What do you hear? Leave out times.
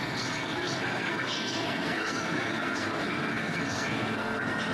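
Indistinct television broadcast voices overlapping over a steady, dense background noise.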